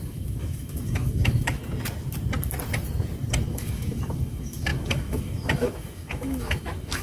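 Steady low rumble of wind on the microphone, with scattered light clicks and taps from fishing line being handled by hand in a small wooden boat.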